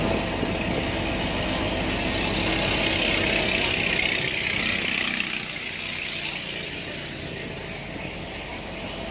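River ferry's engine running steadily, with a hissing rush that swells and fades around the middle as a speedboat passes close by.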